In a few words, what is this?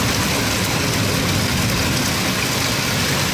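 rain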